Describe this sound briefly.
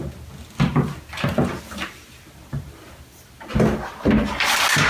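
A door with a latch being opened and closed.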